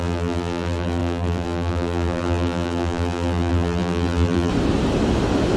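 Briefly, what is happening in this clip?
Hurricane wind blowing and gusting against a house, heard from inside.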